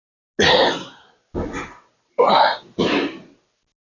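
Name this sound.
breathing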